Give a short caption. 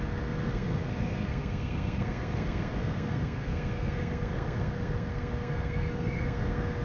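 Onboard sound of a small electric RC airplane in flight: the brushless motor and propeller give a steady whine with overtones over heavy wind rush on the microphone.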